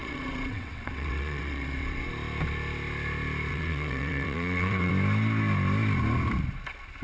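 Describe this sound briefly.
Single-cylinder dual-sport motorcycle engine revving as the bike pushes through deep flood water, with water splashing off the wheels.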